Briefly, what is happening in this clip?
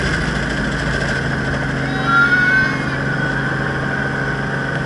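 Robinson R44 helicopter's piston engine and rotor running steadily, heard from inside the cabin, as the helicopter sets down and sits on the ground. A steady drone with fixed low tones.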